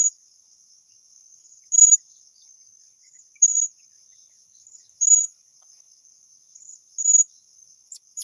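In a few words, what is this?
hanging parrot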